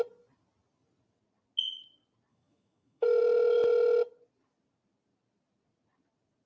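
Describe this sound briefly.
Telephone ringing tone heard over a speakerphone.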